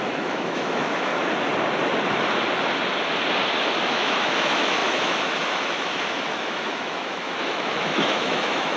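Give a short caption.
Ocean waves breaking and washing up on a beach.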